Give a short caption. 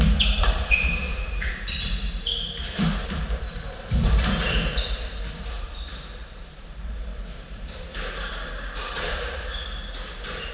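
Squash rally: the ball cracking off rackets and the court walls in an irregular string of sharp hits, mixed with short high squeaks of shoes on the wooden floor.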